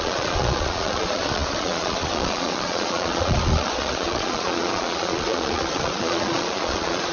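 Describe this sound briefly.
Small waterfall splashing steadily into a shallow rock pool.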